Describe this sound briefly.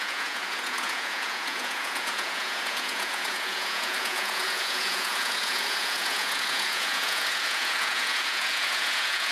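HO scale model freight train running along the layout track.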